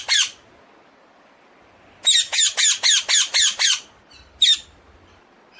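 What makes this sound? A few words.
macaw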